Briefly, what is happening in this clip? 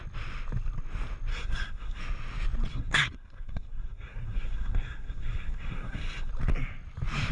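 Kayak paddle blades dipping and splashing in a quick stroke rhythm.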